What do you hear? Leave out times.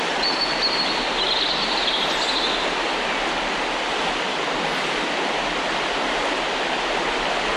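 River running high in flood, a steady rush of water over the riffles.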